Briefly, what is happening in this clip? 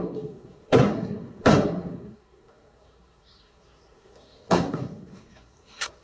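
A run of sharp knocks on the wooden bracket.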